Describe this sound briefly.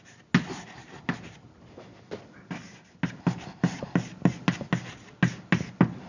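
Chalk on a blackboard writing out a line of text.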